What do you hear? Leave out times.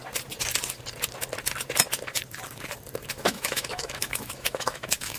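Close-miked ASMR eating sounds: continuous wet chewing with lip smacks and sharp mouth clicks, as spicy curry, rice and fried noodles are eaten.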